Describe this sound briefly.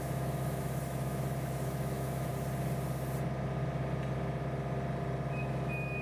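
Gravity-feed air spray gun hissing in long bursts that stop and start.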